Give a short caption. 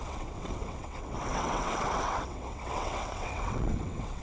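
Wind buffeting the microphone in uneven gusts, with the hiss and scrape of a board or skis sliding over packed snow as the camera-holder rides down a ski slope.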